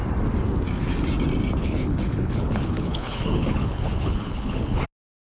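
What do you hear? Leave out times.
Wind rumbling on a head-mounted camera's microphone while a spinning reel is cranked against a fish on the line.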